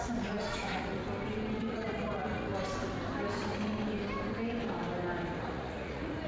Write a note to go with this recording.
(binaural recording), walking around the recently built departure hall. first approaching a cafe with a snack refrigerator which is oozing its buzz around the terminal. then making my way towards security area with ringing machinery, tumbling crates and impatient conversations.